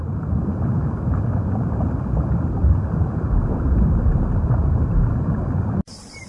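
Underwater ambience: a low, muffled rushing of water that cuts off abruptly about six seconds in. Near the end a few short chirps follow.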